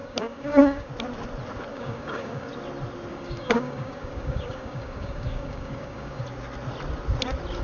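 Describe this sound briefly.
Honeybees buzzing around an open hive, a steady hum, with occasional knocks and rustles as cloth covers are laid over the frames.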